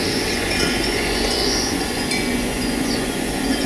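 Livestock bells clinking on a hillside pasture, with a few short bird chirps over a steady outdoor ambience.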